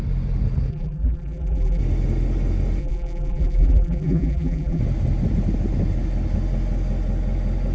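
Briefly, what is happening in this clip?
Corvette's V8 engine running at a slow crawl as the car rolls over a rubber curb ramp.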